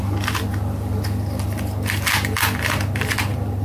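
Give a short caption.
A plastic 2x2 speed cube being turned fast by hand: quick, irregular clicks and clacks as the layers snap round, coming in short runs.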